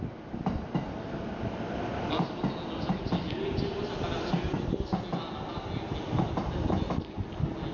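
JR East E233-series electric commuter train running on the tracks, its wheels clicking over rail joints in a quick, uneven patter, with a faint steady motor whine in the middle.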